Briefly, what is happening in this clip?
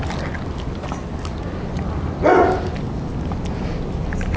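A Doberman eating at a stainless steel bowl: crunching, chewing and small clicks of food against the bowl, with a few louder knocks of the metal bowl.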